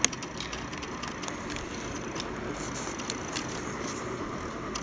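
Steady faint background noise with a single sharp click about a third of half a second in.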